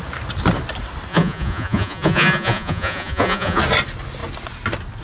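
Peterbilt 367 cab door being unlatched and opened and someone climbing into the cab: a series of clicks, knocks and rubbing, the sharpest knock about a second in.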